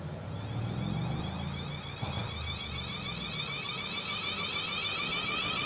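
Class 450 Desiro electric multiple unit accelerating away from a standstill: its traction motors give a whine of several rising tones over a low rumble, growing louder as the train picks up speed past the platform. A brief knock comes about two seconds in.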